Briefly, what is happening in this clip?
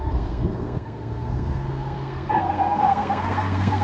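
Russian military cargo truck driving.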